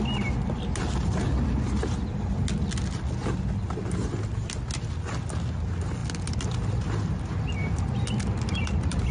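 Leaf stalks of a purple Vienna kohlrabi being snapped off the bulb by hand: about a dozen sharp, crisp snaps at irregular intervals, over a steady low rumble.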